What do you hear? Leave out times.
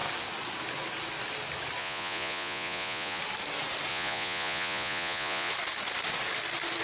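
Model E233-3000 and E257-2000/2500 trains running on model track.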